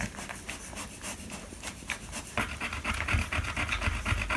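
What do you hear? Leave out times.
Nursing Airedale terrier mother panting rapidly and steadily.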